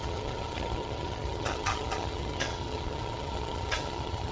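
Window air-conditioning unit running with a steady hum, with a few short light taps in the middle of the stretch.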